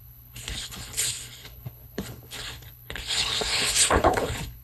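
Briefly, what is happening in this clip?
Sheets of patterned scrapbook paper being handled, slid and flipped over by hand, in several separate rustling bursts with short pauses between them.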